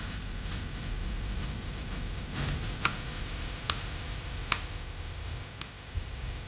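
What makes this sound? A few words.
light switch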